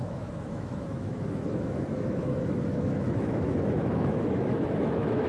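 Space Shuttle orbiter Endeavour gliding in unpowered on final approach, gear down: a steady rushing of air that grows gradually louder as it nears, with a faint steady hum underneath.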